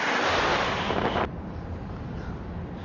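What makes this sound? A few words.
train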